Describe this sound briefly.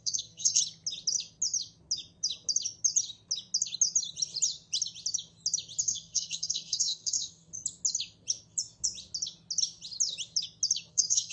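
Saffron finch singing.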